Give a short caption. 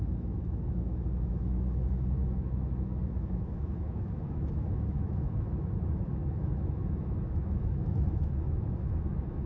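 Car cabin noise while driving: a steady low rumble of engine and tyres on the road.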